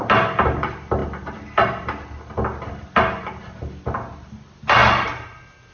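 Light knocks and clicks, about ten at irregular spacing, from handling an Atmos Compact Modern Longbow's limb, washer and limb retaining bolt against the riser and a glass tabletop during takedown assembly. One sharper, louder knock with a short ring comes about five seconds in.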